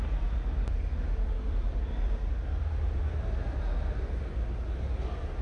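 Steady, loud din of a crowd in a large arena hall, with a heavy low rumble underneath.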